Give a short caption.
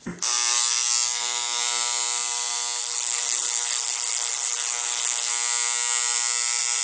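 Dremel electric engraver running, its reciprocating tip buzzing steadily as it engraves.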